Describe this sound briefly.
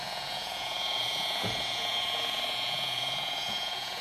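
Handheld electric rotary polisher running at a steady speed, its buffing pad spinning against a car's painted bonnet as the paint is buffed.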